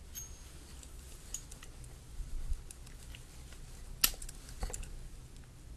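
Proxxon 3/8-inch drive ratchet with a 43-tooth gear worked by hand: scattered light metallic clicks from the mechanism, with one sharp click a little past halfway and a couple of softer ones just after.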